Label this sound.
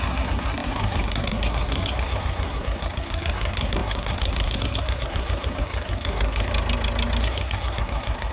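tractor engine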